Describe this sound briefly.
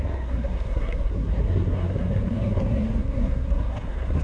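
The 1084 cc parallel-twin engine of a 2020 Honda CRF1100L Africa Twin running steadily while the motorcycle is ridden at low speed over a gravel forest track, with tyre and road noise.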